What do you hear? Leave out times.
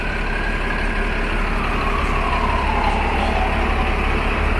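An emergency vehicle's siren wailing.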